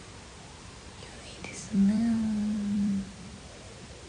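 A young woman's voice: a faint breathy whisper, then a single low held 'mmm' hum for just over a second about halfway through.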